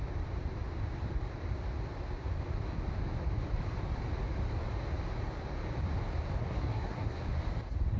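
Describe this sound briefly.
Heavy surf breaking and washing in over a beach, a continuous deep rumble of waves and foam, with wind buffeting the microphone.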